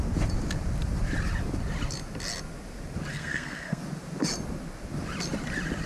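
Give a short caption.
A spinning reel cranked steadily to bring in a hooked fish, under a low rumble of wind on the microphone.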